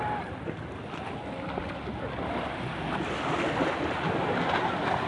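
Sea surf washing steadily onto the beach, with wind buffeting the microphone.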